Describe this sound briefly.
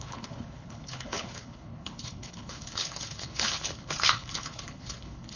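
Foil trading-card pack wrapper being torn open and crinkled by hand.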